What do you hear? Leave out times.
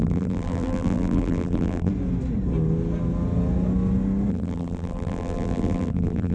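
BMW 328i rally car's engine heard from inside the cabin, accelerating on a gravel stage.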